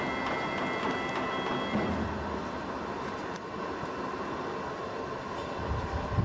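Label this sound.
forge blower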